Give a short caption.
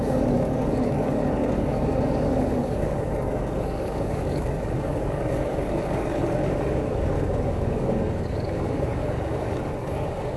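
Model T Ford's four-cylinder engine running steadily while the car is under way, heard from the driver's seat.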